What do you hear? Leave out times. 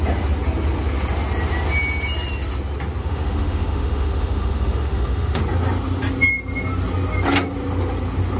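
Excavator's diesel engine running steadily with a deep rumble, with scattered metallic clanks and short squeaks from the working machine.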